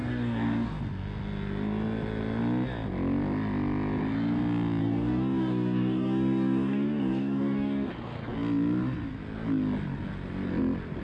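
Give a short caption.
Snow bike engine running under throttle, its pitch rising and falling continuously as the throttle is worked through deep snow.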